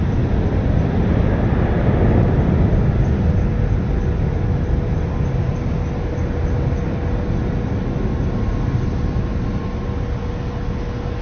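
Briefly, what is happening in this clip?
Jet engines of a Boeing 767-300 freighter climbing away after takeoff: a deep, steady rumble that slowly fades as the aircraft departs.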